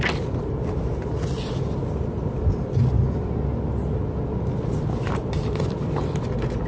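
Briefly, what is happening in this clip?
Paper inserts and a CD lyric booklet being handled: a few soft rustles and light taps of paper over a steady low background hum.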